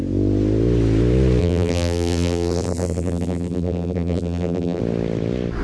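Carbureted V-twin engine of a 1992 Honda Africa Twin being revved up and down while ridden on dirt, with a brief scraping hiss about one and a half seconds in. Near the end it changes abruptly to a steadier engine sound.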